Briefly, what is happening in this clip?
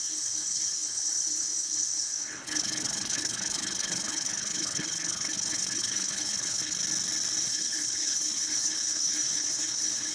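Metal lathe turning a bronze bar, the cutting tool giving a steady high-pitched squeal over the hum of the running spindle.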